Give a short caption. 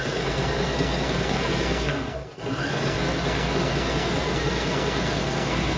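Electric domestic sewing machine running as it stitches a seam through printed fabric.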